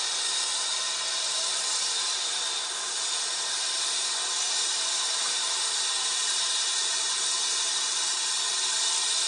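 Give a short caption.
BR Standard Class 7 'Britannia' steam locomotive 70013 standing at a platform, hissing steam steadily.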